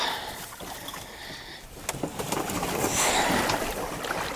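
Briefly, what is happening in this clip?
Water sloshing and splashing close by, with a few light knocks.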